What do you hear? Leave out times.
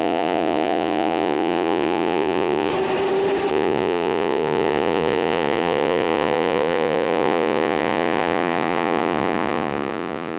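Nagoya subway train on the Tsurumai Line pulling away, its electric traction motors giving a rising whine over the rumble of the cars as it picks up speed.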